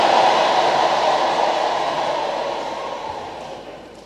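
A large congregation applauding, loud at first and gradually dying away.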